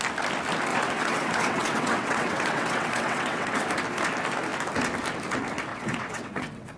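A seated audience applauding, a steady patter of many hands that dies away near the end.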